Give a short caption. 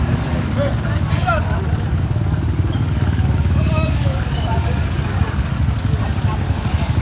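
Busy street: people talking over the steady rumble of motorcycles and other traffic.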